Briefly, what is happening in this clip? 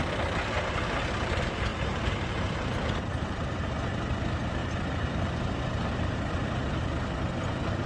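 Farm tractors' diesel engines running at idle. The sound changes abruptly a few times.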